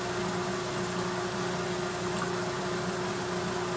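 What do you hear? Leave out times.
Liquid poured from one glass beaker into another over a steady low hum.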